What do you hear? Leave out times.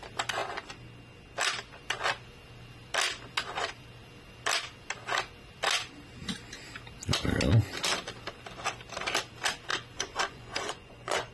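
Irregular plastic clicks and clacks from a Matchbox Action Drivers Auto Shop toy playset being worked by hand, as a diecast pickup truck is rolled over its trigger and the spring-loaded mechanic figure snaps forward and back.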